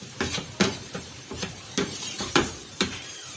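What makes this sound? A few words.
spatula stirring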